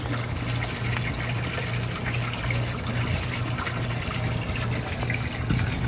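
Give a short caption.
Waterside ambience: water trickling and lapping steadily over a constant low hum.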